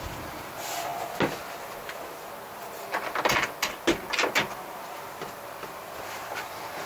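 Caravan's wooden interior door clicking shut, followed a couple of seconds later by a quick run of five or six sharp knocks and rattles.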